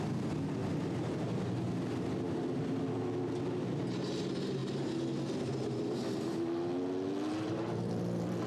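The Judd GV4 V10 engine of a 2001 Dallara SP1 prototype running loud at low pit-lane speed as the car passes close by. The engine note rises a little near the end as the car pulls away.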